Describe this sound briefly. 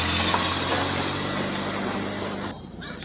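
2007 Chevy Cobalt Sport's four-cylinder engine running at low speed as the car creeps past and moves away.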